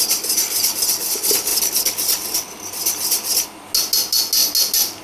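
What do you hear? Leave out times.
Wire balloon whisk beating a runny mix of egg yolks, sugar and lemon juice in a stainless steel bowl.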